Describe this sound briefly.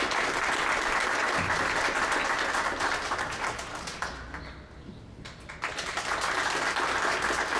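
A small audience clapping, in two rounds.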